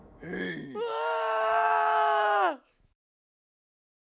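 A person's voice: a short whimpering sound, then a loud, high-pitched wail held on one note for nearly two seconds that cuts off suddenly.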